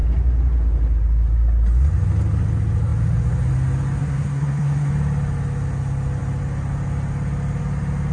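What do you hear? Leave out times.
Chevrolet 350 small-block V8 in a Land Rover Series IIA 109 running as the truck is driven, heard from inside the cab.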